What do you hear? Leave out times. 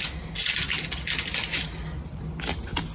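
Thin clear plastic card sleeve crinkling as a trading card is handled and slipped into it.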